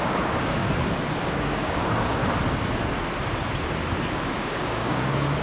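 Steady outdoor background rush with a faint low hum and no distinct bird calls.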